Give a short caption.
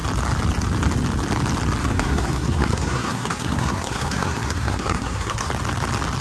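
Steady heavy rain falling on wet pavement and waterlogged ground.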